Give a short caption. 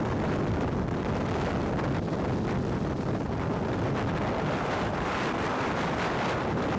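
Strong wind gusting over the microphone near a dust-laden tornado: a loud, steady rushing noise with no pauses.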